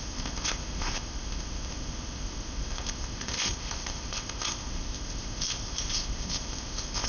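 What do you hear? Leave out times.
Glossy oracle cards being handled: scattered soft rustles and light taps as cards are slid, flipped and set down.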